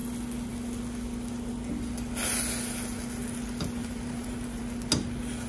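Silicone spatula stirring heating cream in a stainless steel saucepan: a short scrape about two and a half seconds in and two light taps against the pan, over a steady low hum.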